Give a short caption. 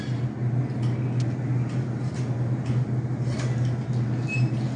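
A steady low hum fills the room.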